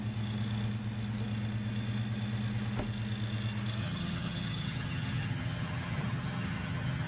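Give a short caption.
Oldsmobile 425 Super Rocket V8 with factory dual exhaust idling steadily and evenly.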